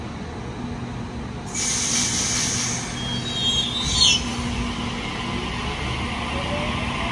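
Sydney Trains Waratah double-deck electric train pulling away from the platform: a steady electrical hum, a short hiss about a second in, then the traction motors' whine rising in pitch from about five seconds in as it starts to accelerate.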